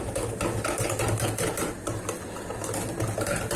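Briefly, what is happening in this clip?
Wire whisk beating a thick semolina batter by hand in a glass bowl, the tines clicking rapidly and unevenly against the glass.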